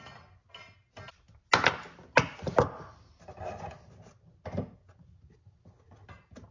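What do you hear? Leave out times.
Irregular knocks and thuds of things being handled.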